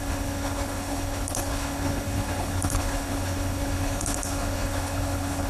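Short sharp computer clicks: a quick pair about a second in, another about two and a half seconds in, and a fast run of four a little after four seconds, over a steady low electrical hum.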